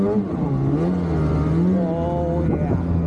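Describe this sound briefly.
Naturally aspirated Polaris Khaos snowmobile's two-stroke engine revving up and down under the rider's throttle.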